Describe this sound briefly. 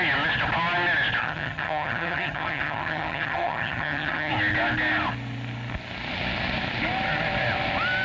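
CB radio receiver on the 11-metre band playing distant single-sideband stations.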